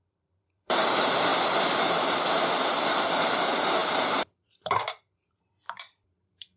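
A loud, steady hiss of rushing air or spray that starts about half a second in, lasts about three and a half seconds and cuts off suddenly, followed by three short clicks.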